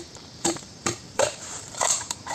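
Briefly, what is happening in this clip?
Bamboo being cut and split by hand with a knife: a run of sharp cracks and snaps with some rustling.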